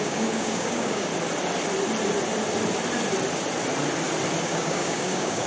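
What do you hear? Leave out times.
Whitewater rushing through an artificial slalom channel: a steady, unbroken rush of churning rapids, with faint voices of spectators over it.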